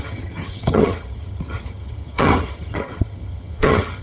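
A basketball thudding three times, about a second and a half apart, between quiet stretches in a small room.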